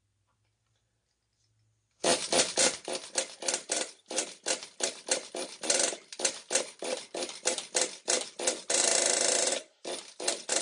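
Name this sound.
pull starter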